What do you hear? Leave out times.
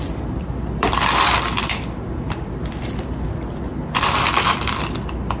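Liquid being poured and dripping: tsuyu soup base trickling from a glass into a ceramic bowl over ice cubes and noodles. There are a few sharp clinks of glass and ice against the bowl.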